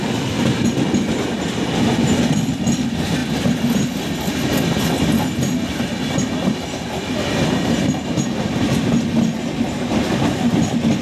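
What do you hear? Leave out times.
Passenger coaches of a Bangladesh Railway train passing close by, with a steady, loud rumble of wheels running on the rails.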